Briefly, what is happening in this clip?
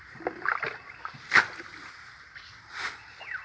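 A plastic jug scooping and tipping out shallow muddy water again and again, bailing a pool dry.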